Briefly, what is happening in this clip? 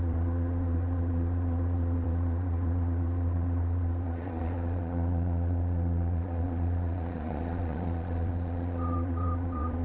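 Skid steer's diesel engine running steadily while it works.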